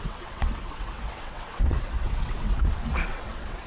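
Low, uneven rumble of a handheld camera being moved about against its microphone, with a single thump about two seconds in.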